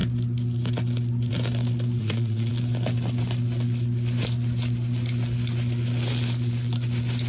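Clear plastic stretch wrap crinkling and tearing as it is cut open with a box cutter: a continuous run of sharp crackles and clicks. Under it runs a steady low hum.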